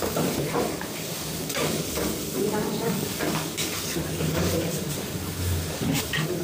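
A metal spoon clinking and scraping against ceramic plates as food is spooned out, with a few separate sharp clinks over a steady low kitchen background.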